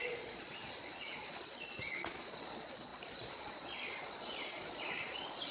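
Steady high-pitched insect chorus, swelling a little through the middle, with one sharp click about two seconds in.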